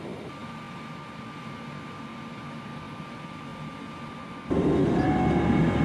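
Heavy machinery running steadily, with a thin high whine over it. About three-quarters of the way through it changes abruptly to a louder, deeper running with several steady whining tones.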